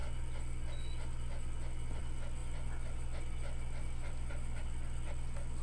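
Dog panting quickly and rhythmically, about three breaths a second, over a steady low hum.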